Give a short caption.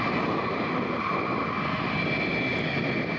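F-35B's jet engine, with its lift fan engaged, running with a high whine over a heavy rumble.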